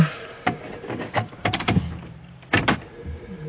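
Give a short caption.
Clicks and rattles.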